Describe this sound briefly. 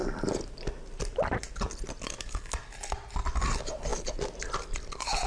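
Close-up crunching and chewing of ice, dense irregular cracks and crunches as it is bitten and broken.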